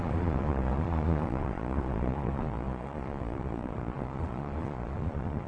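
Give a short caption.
Wind buffeting the microphone of a bicycle-mounted 360 camera as the bike rides along, a steady low rumble mixed with street traffic noise.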